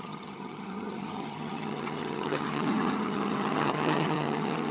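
Pickup truck engines running and building revs as one truck tows the stuck Ford pickup out of deep mud on a strap, growing steadily louder.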